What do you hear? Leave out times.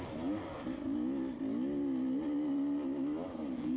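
Dirt bike engine heard on board, close to the rider.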